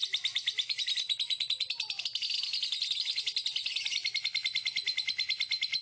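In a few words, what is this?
lovebird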